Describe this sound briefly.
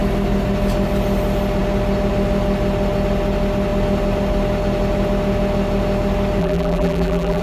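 Dozer's diesel engine running steadily, heard from inside the cab.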